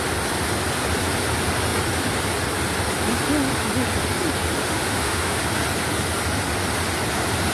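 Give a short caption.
Waterfall and mountain creek water crashing and rushing over granite boulders: a steady, unbroken roar of white water.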